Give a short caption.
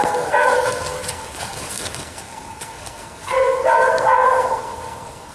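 An English setter running through snowy brush.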